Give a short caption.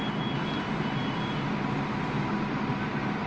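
Fire engine running steadily close by: a loud, even engine-and-pump noise with a low hum.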